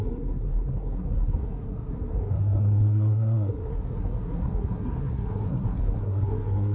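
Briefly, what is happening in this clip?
Cabin sound of a Škoda Karoq 2.0 TDI four-cylinder diesel SUV being driven: steady low rumble of engine and road.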